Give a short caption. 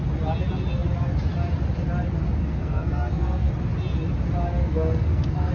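Steady road-traffic rumble with indistinct voices underneath.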